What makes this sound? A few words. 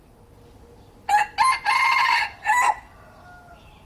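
rooster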